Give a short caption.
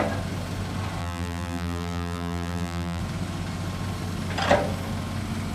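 Hitachi hydraulic excavator's diesel engine running steadily with a low drone while it loads sand into a dump truck.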